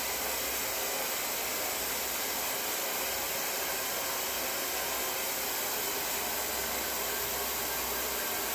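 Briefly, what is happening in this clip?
Handheld hair dryer blowing steadily on wet hair: an even, unbroken rushing noise.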